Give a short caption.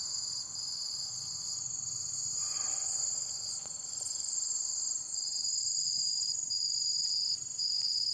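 Night insect chorus: steady high-pitched trilling in two bands.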